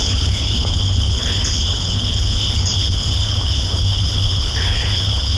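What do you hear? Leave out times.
Steady chorus of insects in the woods, a continuous high-pitched buzzing drone on two pitches.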